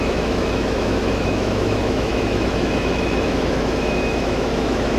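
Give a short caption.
Southwest Boeing 737 jet landing: a steady engine whine on approach and touchdown.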